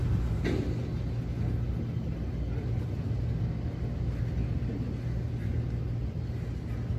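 Herzog rail-train flatcars loaded with long strings of new welded rail rolling slowly past, a steady low rumble of wheels on the rails, with one sharp clank about half a second in.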